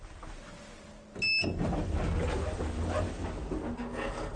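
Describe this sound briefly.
Elevator car's sliding door closing.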